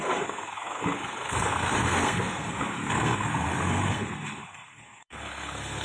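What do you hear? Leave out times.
Mahindra Yuvo 475 DI tractor's diesel engine running as the tractor is driven past on a test run after its star-gear shim and brake repair.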